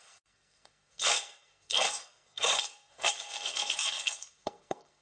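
Oil sizzling briefly, then fried cassava sticks shaken in a metal bowl: four rattling, scraping tosses about two thirds of a second apart, the last one longer, followed by two short knocks.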